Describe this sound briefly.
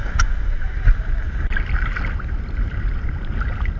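Seawater sloshing and splashing against a camera held at the water's surface.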